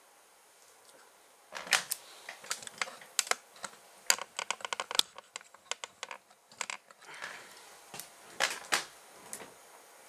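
Handling noise from a roller speargun: quick, irregular clicks and knocks of its parts and shooting line as it is turned over and worked in the hands. It starts about one and a half seconds in and stops a couple of seconds before the end.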